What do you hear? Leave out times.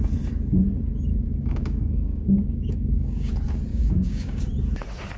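Low, steady rumble of a Hyundai car's engine and cabin, heard from inside as the car pulls into a parking space.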